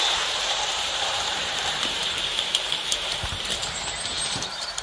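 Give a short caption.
Model trains running on an outdoor garden layout.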